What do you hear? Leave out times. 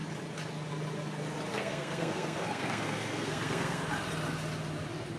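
An engine running steadily.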